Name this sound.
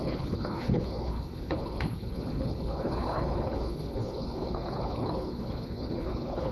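cooking sounds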